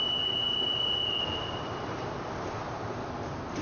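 Metro train's door-closing warning: one steady high-pitched tone that fades away about two seconds in, over the even hum of the train standing at the platform.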